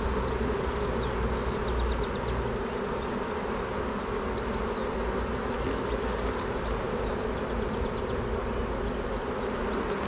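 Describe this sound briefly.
Honeybee colony buzzing steadily on the open hive and the frames being lifted out: a dense, even hum of many bees.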